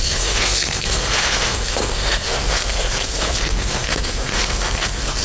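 Rustling cord, scattered light clicks and crunching snow as a winter tent's guy line is threaded and fastened to a stake by hand, over a low steady rumble.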